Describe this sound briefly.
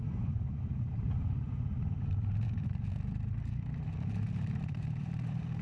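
Suzuki V-Strom 650's V-twin engine under way.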